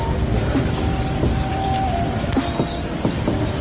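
Steady outdoor background rumble picked up by a phone microphone, with a faint held tone that drops slightly in pitch about halfway through and a single sharp click about two and a half seconds in.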